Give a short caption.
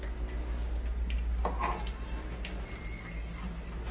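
Rats scrabbling over a plastic bucket trap and its wire-mesh ramps: a patter of light clicks and scratches from their claws.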